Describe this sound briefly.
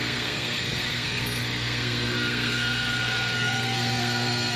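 Table saw running with its motor's steady hum while its blade cuts into a wooden board, rasping through the wood.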